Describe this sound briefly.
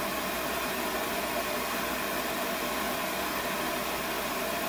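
Propane lampworking burner running with a steady rushing hiss of flame and gas.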